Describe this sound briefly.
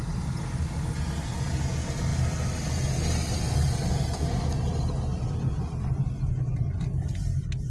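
Car driving slowly over a rough gravel and potholed road, heard from inside the cabin: a steady low rumble.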